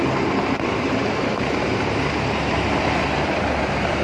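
Old Mitsubishi truck engine idling, a steady rumble.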